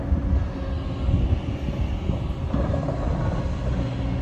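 Diesel engines of a Kobelco excavator and a small tractor running steadily, a low even drone with a constant hum.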